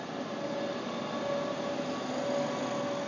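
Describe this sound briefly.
DB Class 425 electric multiple unit rolling past along a station platform, its electric traction equipment giving a steady whine over the rolling noise of the wheels.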